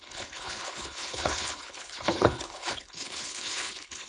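Paper wrapping rustling and crinkling as it is handled and pulled out of a cardboard box, with two louder handling noises, the louder about two and a half seconds in.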